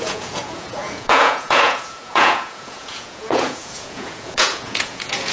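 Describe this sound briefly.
Large knife chopping venison on a wooden chopping block.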